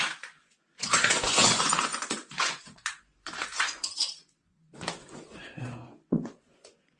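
Irregular bursts of crunching and rustling noise, some drawn out, some short and sharp.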